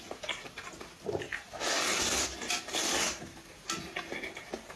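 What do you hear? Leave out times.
Close-miked noodle eating: repeated noisy slurps of noodles and broth from a metal bowl at irregular intervals, with chewing and small clicks between them.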